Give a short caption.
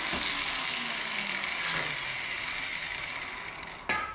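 Angle grinder with a cutting disc cutting steel square tube.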